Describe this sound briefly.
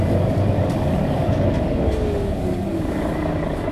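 Mercedes-Benz Citaro G bus's OM 457 hLA straight-six diesel running.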